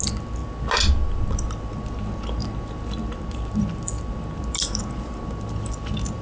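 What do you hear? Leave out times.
Snow crab being picked apart and eaten by hand.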